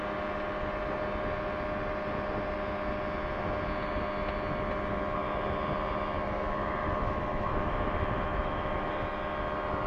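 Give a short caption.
Quad City Challenger II ultralight's engine and propeller at full power on the takeoff run from a grass strip and into the climb, a steady drone with rumble underneath.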